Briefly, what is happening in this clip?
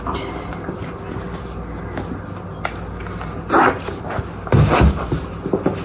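Laces of Brooks Adrenaline GTS 19 running shoes being pulled through the eyelets and tied: short swishing zips and clicks.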